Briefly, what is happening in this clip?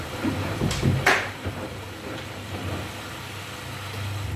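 Arçelik front-loading washing machine in its intermediate rinse: the drum tumbles wet laundry, with water sloshing and clothes clattering over a steady hum.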